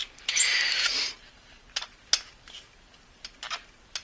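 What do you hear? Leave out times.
Thin clay blade chopping polymer clay into small chips: light irregular clicks as the blade strikes the work surface.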